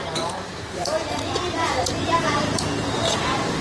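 Background chatter of restaurant diners with about four light clinks of a metal spoon against a ceramic bowl.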